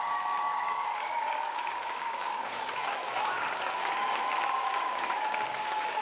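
Large audience applauding, with long held cheers and screams riding over the clapping.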